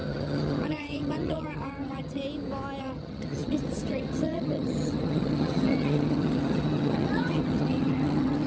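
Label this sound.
tram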